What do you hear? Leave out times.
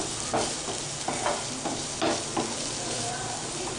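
Sliced onions and chopped garlic sizzling in olive oil in a non-stick frying pan, stirred with a wooden spatula that taps and scrapes against the pan.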